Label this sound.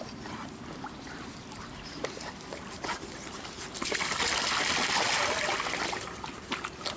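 water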